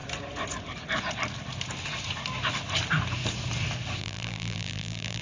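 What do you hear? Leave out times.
Yellow Labrador puppy splashing and pawing through a shallow puddle on wet concrete.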